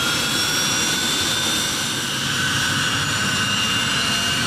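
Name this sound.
jet engine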